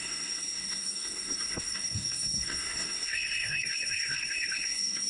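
Steady high-pitched insect drone in roadside vegetation, with a quick run of chirps, about seven a second, a little over two and a half seconds in.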